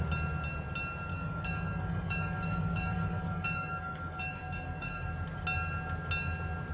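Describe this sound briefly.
Diesel freight locomotive approaching with a steady low engine rumble.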